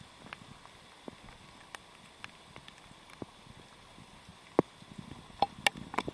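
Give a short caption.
A hiker's footsteps on a root-covered dirt trail.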